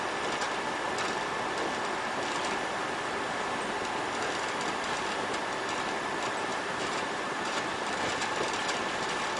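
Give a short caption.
Inside a city bus driving along a street: a steady hiss of running and road noise with a constant high whine.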